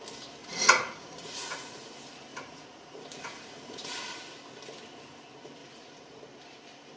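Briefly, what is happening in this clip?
Cauliflower florets being tipped and pushed from a metal mesh colander into a stainless steel stockpot of hot pickling brine.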